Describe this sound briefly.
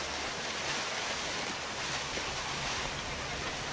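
Outboard motors of a passing center-console boat running with a steady low hum, under the rush of surf and wake wash and wind buffeting the microphone.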